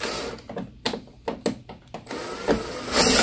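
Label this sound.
electric screwdriver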